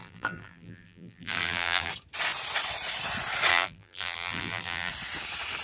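Aerosol can of brake cleaner sprayed in three long hissing bursts onto a record changer's mechanism to strip the old grease. Light clicking of the mechanism being worked by hand comes before the first burst, a little under one and a half seconds in.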